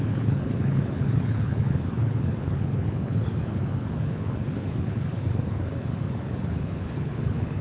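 Steady low drone of a homemade foam RC plane in flight, driven by a 1400kv electric motor and propeller.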